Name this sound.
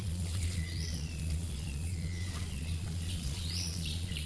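bird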